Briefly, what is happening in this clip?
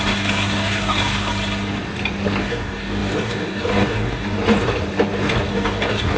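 AEG 8000 Series Lavamat washing machine (L8FEC966R) with its pump humming steadily and water running while the drum stands still.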